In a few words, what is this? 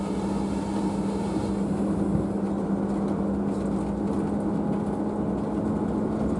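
locomotive horn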